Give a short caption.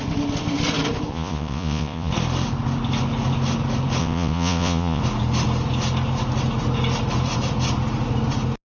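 Bobcat skid steer engine running under load while its front-mounted bush hog, driven by the skid steer's hydraulics, cuts through brush, with frequent cracks and snaps of stems and branches.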